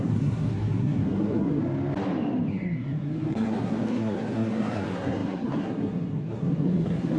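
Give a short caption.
Several small motorcycles racing close together around a tight indoor course, their engines revving up and easing off through the turns, with the pitch of the overlapping engines rising and falling.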